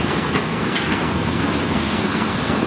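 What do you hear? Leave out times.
Long train of loaded ethanol tank cars rolling past: a steady rumble of steel wheels on rail, with clickety-clack over the rail joints.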